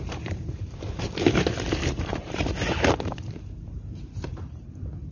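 Crinkling and rustling of something being handled, dense for about the first three seconds and then fading to scattered faint crackles.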